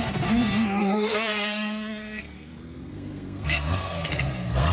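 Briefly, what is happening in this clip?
Dirt bike engines revving up and down as they ride past, the pitch climbing with each burst of throttle and dropping between them.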